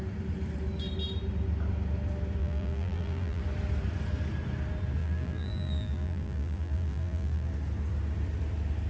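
Steady low rumble of a running vehicle engine, with a faint steady hum over it.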